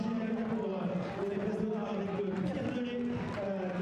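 A man's voice talking continuously over steady background crowd noise.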